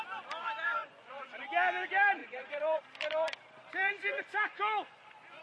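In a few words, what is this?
shouting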